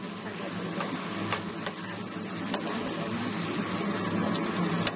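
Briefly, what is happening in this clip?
Chopped onions, shallots, garlic, chillies and shrimp paste sizzling as they fry in oil in a pan, with a metal spoon clinking against the pan a few times as it stirs.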